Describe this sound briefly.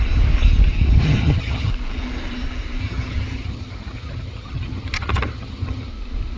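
Mountain bike ridden along a dirt forest trail: tyres rolling over dirt and the bike rattling.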